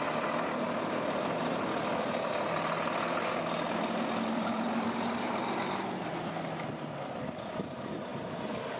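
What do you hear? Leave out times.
Volvo D13 12.8-litre diesel engine of a tandem-axle day cab tractor running, its pitch stepping up and down with engine speed.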